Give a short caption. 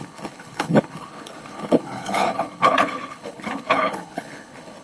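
Scattered knocks and clacks of household objects being handled.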